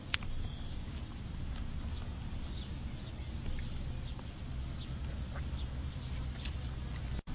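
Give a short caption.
Outdoor ambience: birds chirping faintly over a steady low rumble.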